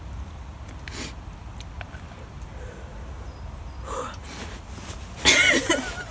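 A woman laughing out loud in a few wavering peals, starting about five and a half seconds in; a short breathy sound comes about a second in.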